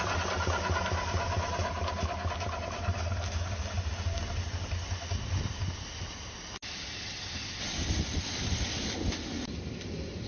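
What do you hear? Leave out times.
Miniature live-steam traction engine running as it drives, hissing steam over a steady low mechanical drone.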